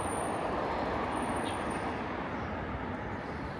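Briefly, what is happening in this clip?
Residential street traffic heard from a moving bicycle: a steady background of road noise.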